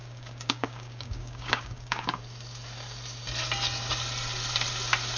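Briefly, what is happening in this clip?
Food sizzling and frying in a pan as it is stirred.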